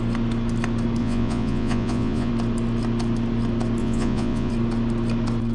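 Quick, irregular run of small light clicks as tiny preservative pills are dropped from a bottle into plastic milk sample vials, over a steady hum.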